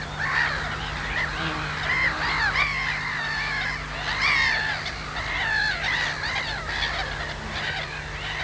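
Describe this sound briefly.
Gulls of a breeding colony calling, many short overlapping calls that bend up and down in pitch, forming a continuous chorus.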